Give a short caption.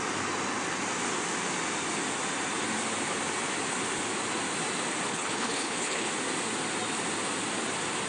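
Large fountain's water jets spraying up and splashing back into the basin: a steady, unbroken rush of falling water.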